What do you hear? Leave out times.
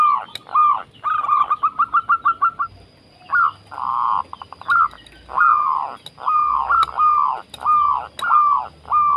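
A caged dove calling: a fast rattling trill.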